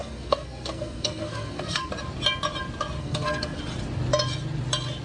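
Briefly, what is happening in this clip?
A metal ladle scrapes and knocks repeatedly against an aluminium cooking pot as a fried onion and carrot mixture in ghee is scraped out into a larger pot.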